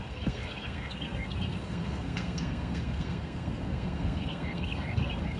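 A small bird singing two runs of quick, repeated chirps, about half a second in and again about four and a half seconds in, over a steady low rumble.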